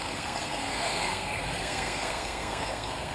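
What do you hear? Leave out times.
1/8-scale electric off-road RC buggies running on the track, faint under a steady outdoor hiss of wind.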